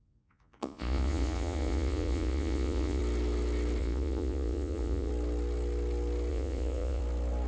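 An espresso machine's pump switches on with a click about half a second in, then hums steadily and loudly as it pushes water through the coffee, before the shot starts to flow.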